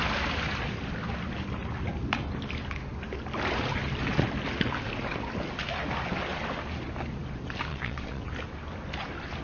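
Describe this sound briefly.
Hands paddling and splashing in swimming-pool water beside an inflatable air mattress, a continuous irregular sloshing with small splashes.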